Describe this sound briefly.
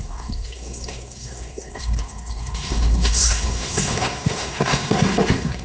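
Garlic sizzling in oil in an aluminium pot while a wooden spoon stirs and knocks against the pot.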